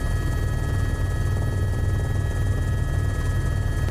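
Steady low drone of an aircraft in flight, with a few faint steady high tones over it.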